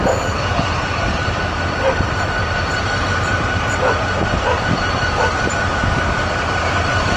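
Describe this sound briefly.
ALCO RSD16 diesel locomotive approaching from a distance, its engine running steadily.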